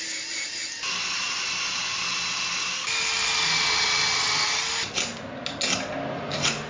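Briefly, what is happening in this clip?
Metabo cordless drill boring into an ash wood handle blank, its motor whine rising and falling in pitch under load, stopping and starting a few times.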